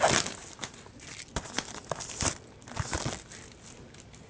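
Plastic shrink wrap crinkling and tearing as it is peeled off a Blu-ray case, in several separate bursts with small clicks, fading toward the end.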